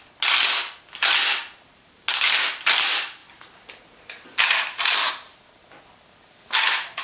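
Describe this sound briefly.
Gun actions being worked over and over: sharp metallic clacks, mostly in quick pairs of open and close, repeated with short gaps throughout. In the later part it is the lever of a brass-framed lever-action rifle being cycled.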